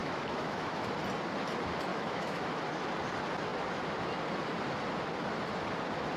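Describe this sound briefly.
River rapids rushing steadily over rocks: a continuous, even wash of moving water.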